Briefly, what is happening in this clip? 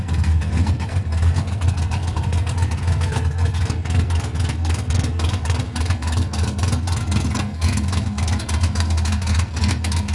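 LS V8 engine swapped into a Mazda RX8, idling steadily through its exhaust with no revving.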